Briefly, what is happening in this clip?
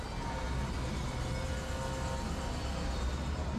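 City street traffic: a steady rumble of passing cars and buses.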